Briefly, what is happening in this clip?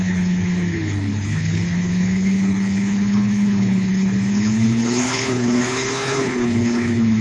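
Off-road 4x4 SUV engines revving hard under load in mud, the pitch climbing and dropping again and again, with another engine running steadily underneath.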